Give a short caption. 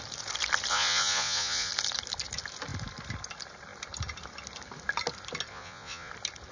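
Battered food deep-frying in a pot of hot oil.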